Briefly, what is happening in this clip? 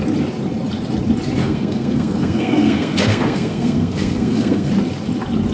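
Ariston dishwasher running its test programme: water splashing and spraying inside the tub over a steady low hum, with a few louder gushes along the way.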